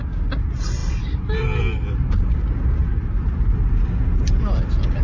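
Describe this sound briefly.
Steady low rumble of a car driving, heard from inside the cabin.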